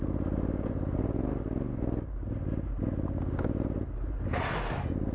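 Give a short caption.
Honda CRF1100L Africa Twin's parallel-twin engine pulling at low speed up a loose, rocky track, its note rising and falling, with stones clattering and scraping under the tyres.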